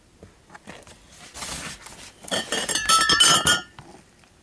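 Glass Budweiser beer bottles clinking and ringing against each other as they are handled in their cardboard carton, after a short rustle of cardboard.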